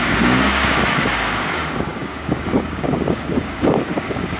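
Four-wheel-drive ute's engine running under load as it pulls on a chain around a tree stump, with many short clicks and knocks and one louder knock about four seconds in.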